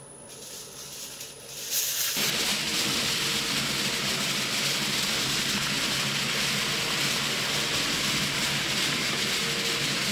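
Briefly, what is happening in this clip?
Twin-shaft industrial shredder's steel cutter discs tearing and crushing aluminium kitchen foil, a loud steady crinkling hiss.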